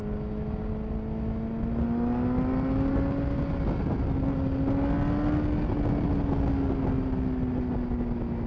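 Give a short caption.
Yamaha FZ8's 779 cc inline-four running through a MIVV Strom GP slip-on exhaust with its baffle removed, under way.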